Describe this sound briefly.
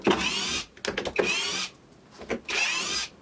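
Electric jigsaw cutting plywood in short bursts, the motor speeding up and slowing down with each pull of the trigger.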